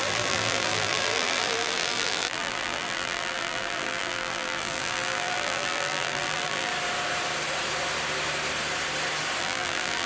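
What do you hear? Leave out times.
Brenta CD horizontal bandsaw running and sawing through a log: a loud, steady machine noise of the blade in the wood over the hum of the drive.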